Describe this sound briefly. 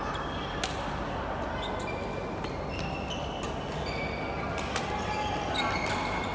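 Badminton rally.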